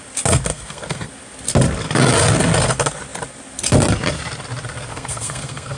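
Hand-spun Beyblade top knocking and clattering against a plastic stadium three times, then spinning with a steady low whir on the stadium floor for the last part.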